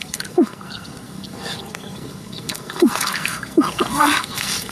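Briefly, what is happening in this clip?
Hands groping and squelching in shallow muddy water, with a handful of short wet squelches and plops scattered through a low trickling background.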